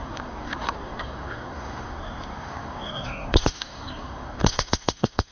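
Sabre 400,000-volt handheld stun gun fired in the air, its spark arcing across the electrodes: two sharp snaps, then about a second of rapid, evenly spaced snapping.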